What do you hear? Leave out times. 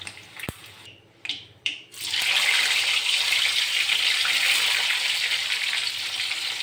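Boiled potato pieces sizzling in hot mustard oil in a kadhai: a few clicks.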